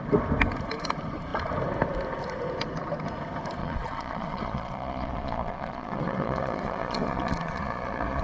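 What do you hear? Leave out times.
Underwater water noise heard through a camera housing: a muffled, steady wash with scattered small clicks and crackles.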